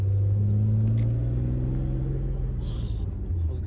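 Freshly rebuilt engine of a 1993 BMW E34 wagon pulling under acceleration, heard from inside the cabin: a loud low drone whose pitch climbs slowly for two or three seconds, then eases off. The car is being pushed hard while the engine is still in its break-in period.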